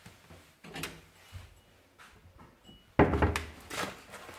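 Kitchen handling while a plastic bag of carnaroli rice is fetched: a few light knocks, then a sudden loud knock about three seconds in, followed by the bag rustling as it is brought to the bowl.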